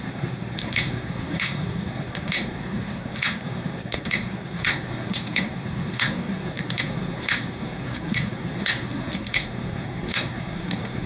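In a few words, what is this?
folding knife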